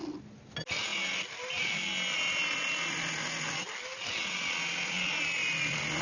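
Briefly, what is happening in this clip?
Angle grinder with a cut-off disc cutting through a steel bar, a loud steady high whine over a grinding hiss.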